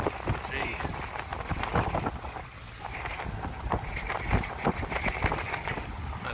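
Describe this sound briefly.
Strong, gusty wind buffeting the microphone at an open car window: a steady rush broken by irregular thumps from the gusts.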